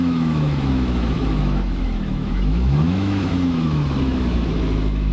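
Chevrolet Spark's four-cylinder S-TEC petrol engine revved up from idle twice, once near the start and again about two and a half seconds in, falling back to idle each time. These are test revs after its carbon-clogged EGR valve was cleaned.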